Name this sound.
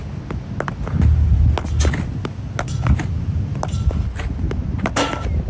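cricket ball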